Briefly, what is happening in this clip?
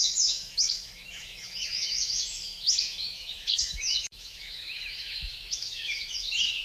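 Songbirds chirping and singing, many short quick calls overlapping into a busy, continuous chorus.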